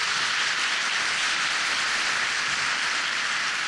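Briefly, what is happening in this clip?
Applause.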